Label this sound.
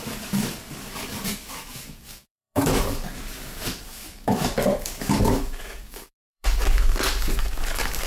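shrink wrap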